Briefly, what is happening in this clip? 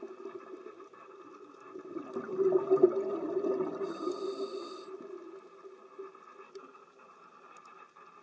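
Scuba diver breathing through a regulator underwater.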